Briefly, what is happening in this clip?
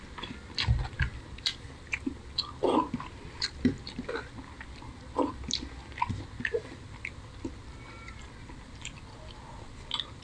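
Close-miked chewing of rice and egg curry eaten by hand.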